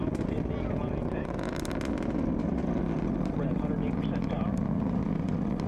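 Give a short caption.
Distant rocket launch rumble from the Antares rocket's two first-stage engines: a continuous low, crackling roar that slowly swells and fades.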